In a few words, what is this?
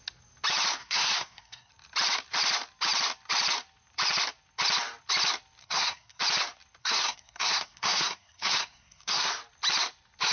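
airsoft gun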